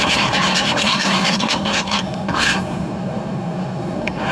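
Wire whisk beating a thick cheese sauce in a nonstick skillet, its wires scraping and clicking against the pan in rapid strokes. The whisking stops about two and a half seconds in, and there is a light tap near the end.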